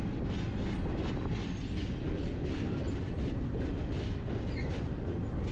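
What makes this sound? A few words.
freight train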